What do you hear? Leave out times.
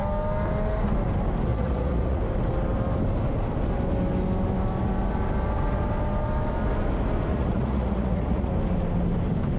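Supercharged 2005 Lotus Elise's four-cylinder engine heard from inside the cockpit while lapping a track.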